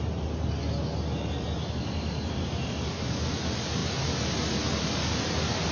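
Jet aircraft noise: a steady rushing rumble that slowly grows louder and brighter, as of a jet climbing out or approaching low.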